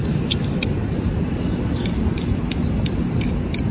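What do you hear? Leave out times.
Steady low city rumble of distant traffic and elevated trains.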